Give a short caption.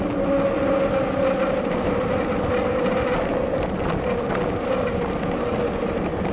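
Mountain bike riding noise: a steady whirring hum from the moving bike that drifts slightly in pitch with speed, with scattered clicks and rattles from bumps in the path.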